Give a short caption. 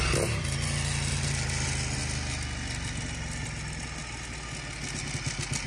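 Ducati 1098R's L-twin engine through a Termignoni racing full exhaust, loud, as the bike is ridden.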